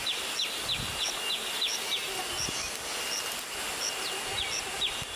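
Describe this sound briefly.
Birds calling in repeated runs of quick downward chirps, with a high peep repeating steadily and a faint insect drone behind. Low rustling and soft thuds come from grass being pulled up by hand.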